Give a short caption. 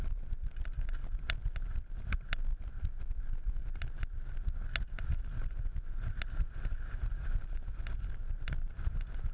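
Downhill mountain bike ridden fast over a rough dirt and rock trail, with a constant low rumble of wind on the microphone and frequent sharp rattles and knocks as the bike hits bumps.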